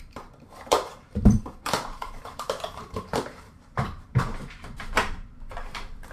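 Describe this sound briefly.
A cardboard card box being opened by hand and its card tin slid out and set down: irregular rustles, scrapes and light taps of cardboard and tin.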